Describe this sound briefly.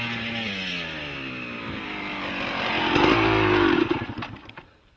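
Dirt bike engine winding down, its pitch falling.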